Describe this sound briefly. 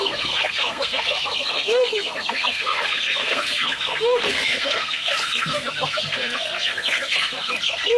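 Farmyard chickens.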